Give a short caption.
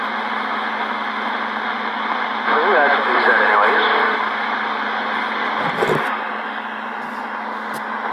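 CB radio receiver putting out steady static hiss, with weak, garbled voices of distant stations fading in and out a few times.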